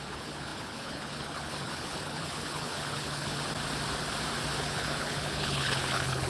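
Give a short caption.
A lowered Volvo saloon driving slowly through shallow floodwater, its engine running steadily under a constant rush of water and growing louder as it comes closer.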